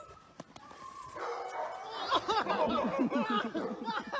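Belgian Malinois puppy whining thinly, then, from about one and a half seconds in, yapping and barking rapidly and high-pitched while play-biting and wrestling with its handler.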